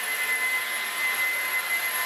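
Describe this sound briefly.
Small motor running with a loud, steady rush of air and a high, steady whine.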